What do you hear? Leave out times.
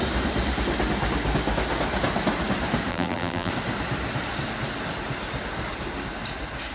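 New York City subway train of R46 cars running past on the adjacent track, wheels rolling over the rails.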